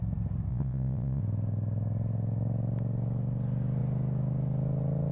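Motorcycle engine running under way, with a short click a little under a second in, after which the engine note settles and climbs slowly as the bike gains speed.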